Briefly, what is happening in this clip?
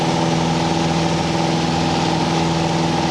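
Single-engine light aircraft's engine and propeller, heard from inside the cockpit while running steadily at flight power.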